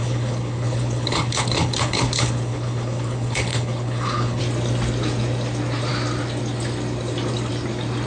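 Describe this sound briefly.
Crown 52-inch ceiling fan running with a steady low hum.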